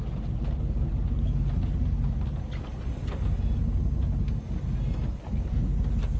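Boat engine running steadily with a low drone, with a few faint clicks over it.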